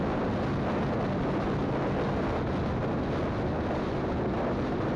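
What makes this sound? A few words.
motorcycle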